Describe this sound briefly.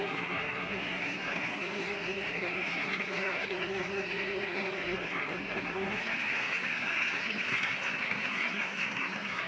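1997 International 8200 truck's diesel engine idling steadily.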